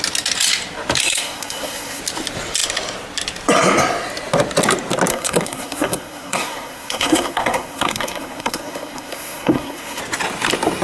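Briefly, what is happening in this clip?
Irregular clicks, knocks and rattles of hands and channel-lock pliers working a rocker switch out of a plastic switch panel.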